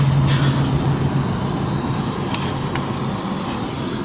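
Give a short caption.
Wind rushing over the microphone together with the hiss of a canister camp stove burning under a frying pan: a steady low rushing noise.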